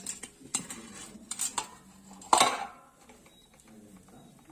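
Stainless steel steamer plate and pot clinking and clattering as they are handled: several light metal knocks in the first two seconds, then one loud clang with a short ring about two and a half seconds in.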